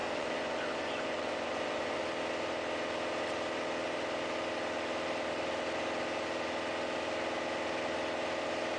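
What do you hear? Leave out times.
Piper PA-28-180 Cherokee's 180 hp four-cylinder Lycoming O-360 engine and propeller running at steady power in flight, a constant loud drone heard inside the cabin.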